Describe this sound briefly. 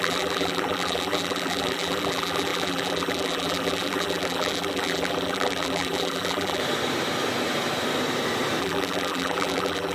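Gas blowtorch flame burning steadily, heating a fluxed brass end fitting on a gas-tank tube for silver soldering.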